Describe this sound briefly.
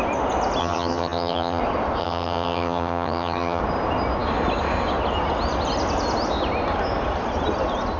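Outdoor ambience: small birds chirping again and again over a steady background rush.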